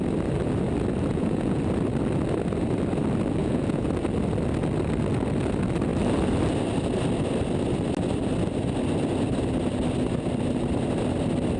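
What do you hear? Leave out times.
V8 speedboat engine running at speed, a steady drone with water rushing past the hull.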